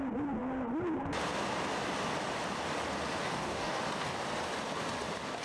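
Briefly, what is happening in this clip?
Electric RC jet boat's motor and water-jet pump whining, the pitch rising and falling as the throttle is feathered in rapids.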